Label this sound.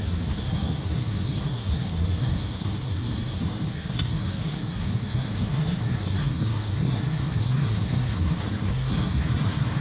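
animal call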